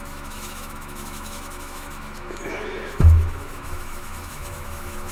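Paper towel rubbing lightly and quickly over a painted plastic model aircraft part, buffing up its metal finish: a faint, even brushing. A dull low thump about three seconds in.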